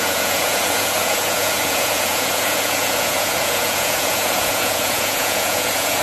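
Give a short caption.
Steam hissing steadily as it escapes from beneath the standing HGS-class steam locomotive.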